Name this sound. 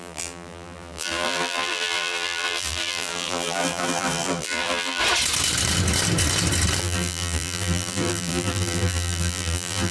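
truck engine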